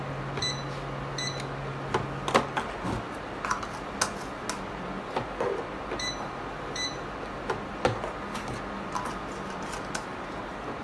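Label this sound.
induction sealer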